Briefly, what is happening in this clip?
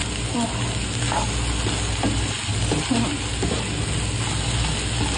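Green beans, carrots and egg sizzling in a hot wok while a wooden spatula stirs them, with scattered clicks and scrapes of the spatula against the pan.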